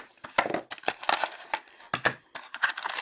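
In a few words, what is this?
shrink wrap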